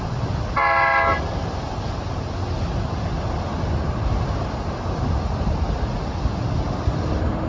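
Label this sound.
horn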